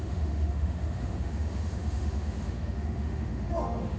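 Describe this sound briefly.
A diesel-hauled freight train passing over a steel girder bridge: a steady, heavy low rumble of locomotives and rolling freight cars that carries on without a break.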